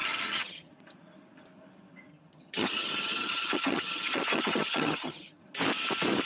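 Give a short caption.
Electric drill spinning a wooden dowel against sandpaper: a steady motor whine with the hiss of sanding.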